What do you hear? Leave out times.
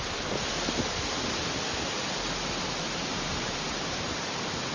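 Steady rush of a waterfall and white water, with a few faint knocks.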